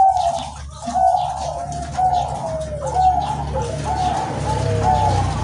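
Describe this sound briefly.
Caged zebra doves (perkutut) cooing.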